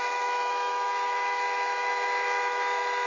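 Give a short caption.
A car horn blaring without a break, a steady two-note chord over a constant hiss. It is the horn of an SUV engulfed in flames, stuck on as the fire burns through its wiring.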